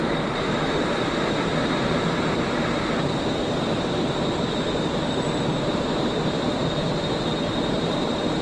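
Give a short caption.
Jet airliner engines running steadily.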